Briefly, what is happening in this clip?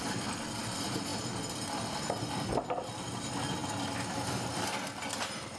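Work noise from handling aircraft sections: knocks and bumps.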